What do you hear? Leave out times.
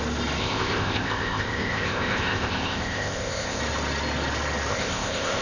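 Truck-mounted borewell drilling rig running steadily: an unbroken, heavy machine noise with a strong low hum that neither rises nor falls.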